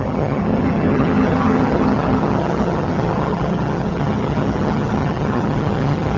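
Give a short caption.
Volvo FH heavy truck's diesel engine running steadily on the road, with tyre and road noise.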